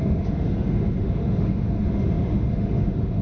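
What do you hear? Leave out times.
Steady cabin noise inside an Embraer 175 airliner climbing after takeoff: a low, even rumble of its underwing CF34 turbofan engines and the airflow, with a thin steady whine over it.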